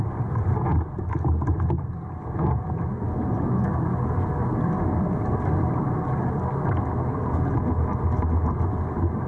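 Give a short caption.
Wind buffeting the microphone over water lapping against a kayak's hull.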